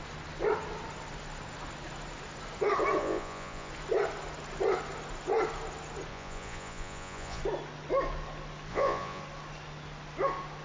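A dog barking repeatedly, about eight short barks at uneven intervals.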